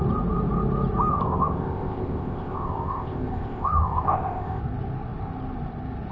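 Zebra dove (perkutut) cooing: several short runs of quick, rolling coos, with a single knock about three and a half seconds in.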